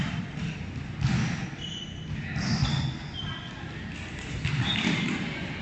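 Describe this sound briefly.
Indoor volleyball rally: the ball is struck and lands with scattered thuds, shoes squeak briefly on the court floor several times, and players' voices call out, all echoing in a large hall.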